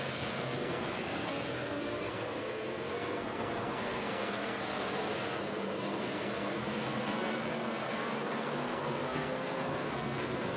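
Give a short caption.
A pack of Factory Stock dirt-track race cars running at race speed, several engines overlapping with pitches rising and falling as the cars lift and accelerate through the turns, over a steady rush of noise from the field.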